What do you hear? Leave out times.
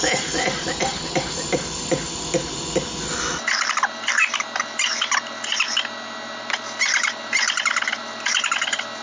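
A woman with cystic fibrosis coughing in repeated fits of short, harsh coughs during airway-clearance treatment, wearing an oscillating chest vest and breathing from a hypertonic saline nebulizer. The Vest machine's rapid pulsing runs underneath the coughs.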